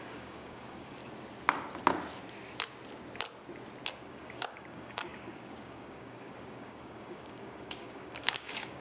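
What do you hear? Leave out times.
Hands squeezing, poking and stretching a soft homemade glue-and-borax slime, with sharp wet pops and clicks as fingers press in and pull free.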